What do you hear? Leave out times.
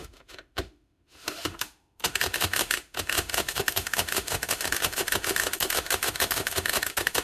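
Bennett type-cylinder typewriter being speed-typed.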